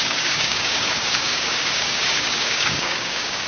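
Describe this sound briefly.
Thunderstorm rain falling on puddles and wet ground: a steady hiss dotted with the small splashes of single drops.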